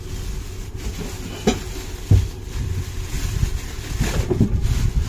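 Thin plastic bag rustling and crinkling as it is handled, with two short knocks about two seconds in.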